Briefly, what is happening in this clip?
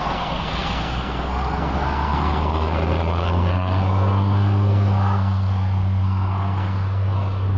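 Turbine Legend's Walter M601 turboprop and three-bladed propeller: a whining hiss at taxi power.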